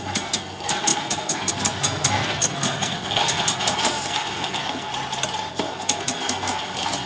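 Tractor engine running steadily, with an even ticking, several ticks a second, over its hum.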